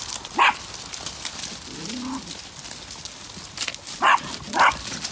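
Small dog yapping among the sheep: a short sharp bark about half a second in, then three more in quick succession near the end.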